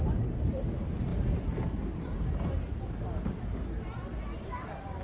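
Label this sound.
crowd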